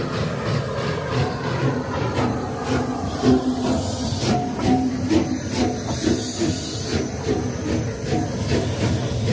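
Rebuilt Bulleid West Country class three-cylinder steam locomotive 34046 Braunton passing close by with its train: steam hiss over a steady run of regular beats, then the coaches rolling past near the end.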